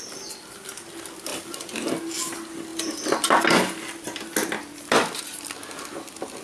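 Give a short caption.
Hands and tools handling a desktop computer power supply on the bench: scattered light clicks, taps and scrapes.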